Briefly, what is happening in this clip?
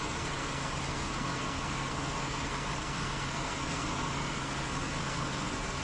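Helicopter in flight: a steady, loud drone of engine and rotors, a strong low hum under an even rushing noise, unchanging throughout.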